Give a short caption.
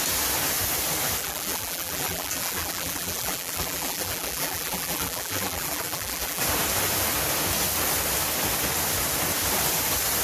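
Vegetables sizzling in hot oil in a wok, a steady hiss, with a few light clicks of a metal spatula against the pan as they are stirred.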